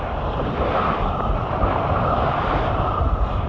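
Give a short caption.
Water rushing and spraying off a surfboard riding a wave, with wind buffeting a bite-mounted action camera's microphone.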